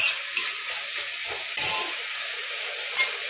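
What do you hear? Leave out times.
Diced vegetables sizzling as they sauté in an aluminium pressure cooker, with a slotted metal spoon scraping and knocking against the pot as they are stirred.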